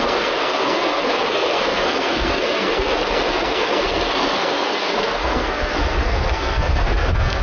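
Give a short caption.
River current rushing steadily around a snag of driftwood.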